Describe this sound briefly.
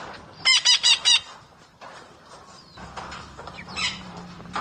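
Male red-breasted parakeet calling in harsh, nasal squawks: short bursts of rapidly repeated notes, about a dozen of them.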